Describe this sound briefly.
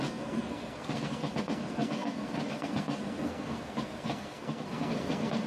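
Irregular clattering and rattling over a dense murmur of crowd noise.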